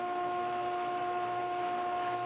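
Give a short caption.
Single-stage bag dust collector running steadily: an even blower rush with a constant whine from the motor and impeller.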